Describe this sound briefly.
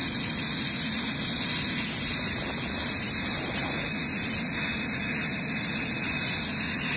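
Helicopter's turbine engines running on the ground: a steady rushing noise with a thin high whine held constant.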